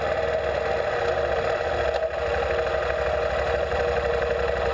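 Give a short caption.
Dual-sport motorcycle riding slowly with its engine running steadily, heard close up from the bike itself, engine and road noise mixed into a steady drone.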